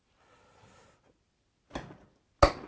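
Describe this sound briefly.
Sparse clicks and knocks of hand tools and small metal parts being handled at a motorcycle engine's crankcase.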